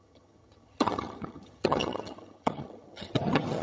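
Tennis ball struck by rackets in a rally: the serve, then three more sharp hits less than a second apart.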